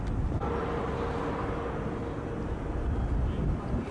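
Steady outdoor background noise, mostly a low rumble, with a faint steady hum from about half a second in until about three seconds.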